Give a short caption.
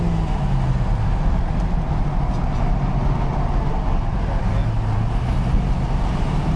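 Ford 6.0 L Powerstroke V8 turbo-diesel heard from inside the cab, pulling hard under acceleration over steady road noise.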